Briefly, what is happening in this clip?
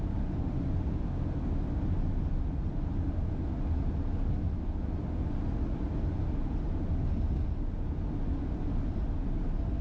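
A car driving at low speed: steady engine and road rumble.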